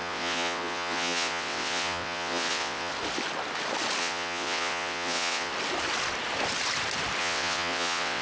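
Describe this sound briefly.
Floodwater rushing across a flooded street and lawn: a steady hiss of moving water.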